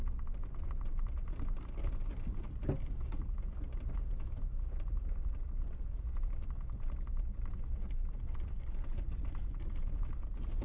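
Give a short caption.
Jeep driving slowly over a rough, bumpy dirt trail.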